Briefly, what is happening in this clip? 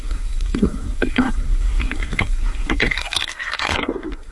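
Water rushing and rumbling around a submerged camera.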